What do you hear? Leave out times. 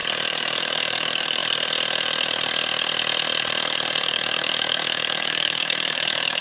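Hilti rotary hammer drill with a 1 1/2-inch bit hammering and boring into sandstone, running steadily.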